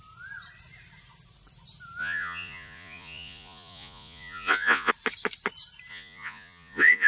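Rose-ringed parakeets giving faint short rising chirps, then a quick run of about eight sharp clicks. Near the end comes a loud whistle: a short upward note, then one steady held tone.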